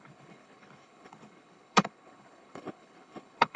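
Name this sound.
computer keyboard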